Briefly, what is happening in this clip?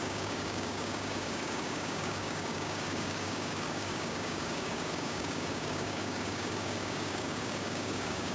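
Avro Lancaster bomber's four Merlin V12 piston engines running together on a ground run, a loud, steady sound of the engines and propellers.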